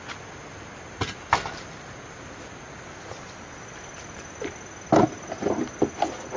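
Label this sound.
wood chopping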